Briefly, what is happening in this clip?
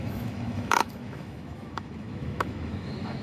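Steady low rumble of road traffic, with a few short sharp clicks.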